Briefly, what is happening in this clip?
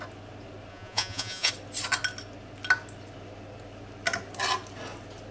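A kitchen utensil clinking and scraping against a metal baking tray and a bowl as baked sliced potatoes are served out, with a dozen or so short, sharp clinks scattered through.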